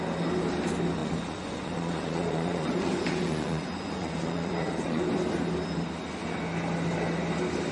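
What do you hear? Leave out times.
Gauze packing machine running.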